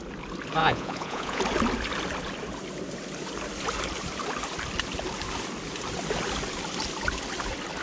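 Water splashing and sloshing irregularly as people wade through muddy water and work a large mesh sieve net along a grassy bank.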